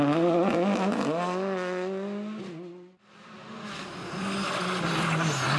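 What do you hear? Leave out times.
Rally cars driven hard through bends, engines revving up and dropping in pitch with gear changes and lifts, in four separate passes split by cuts. The first pass is a BMW 318 rally car, and the later passes include Skoda Fabia R5s with their turbocharged four-cylinder engines.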